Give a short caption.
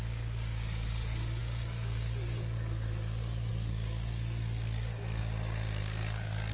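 Massey Ferguson 241 DI Maha Shakti tractor's three-cylinder diesel engine running steadily while pulling a tined cultivator through ploughed soil.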